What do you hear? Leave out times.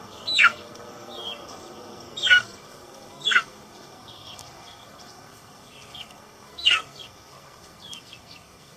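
Wild birds calling at dawn: scattered sharp, quick downward chirps.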